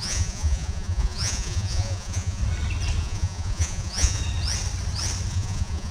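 Birds chirping: short high calls that drop in pitch, repeating several times at irregular intervals, over a low steady rumble.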